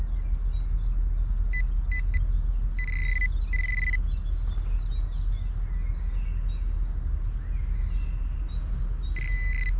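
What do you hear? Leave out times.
Metal detector beeping over a soil plug: three quick high beeps.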